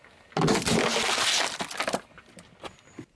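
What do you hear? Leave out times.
Objects crushed under a car tyre on asphalt.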